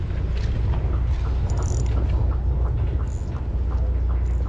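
Wind rumbling on the microphone, with a faint regular ticking about four times a second from about a second in.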